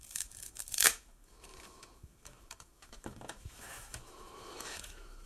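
Close-up handling of a small sticky accessory and paper: scattered light clicks, one sharp click about a second in, then a few seconds of soft rustling as the part is worked between the fingers.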